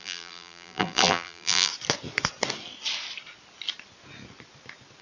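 Paper crackling and rustling as a small spiral notepad's pages are handled: a quick run of sharp crinkles about half a second in, the first the loudest, then a few faint rustles.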